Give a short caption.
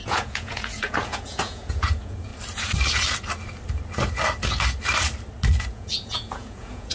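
Bricks being lifted off a stack and set down on wood-chip-covered ground: hard clacks of brick against brick, scraping, and a few dull thumps.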